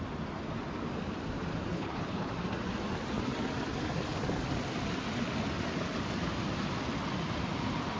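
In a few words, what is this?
waterfall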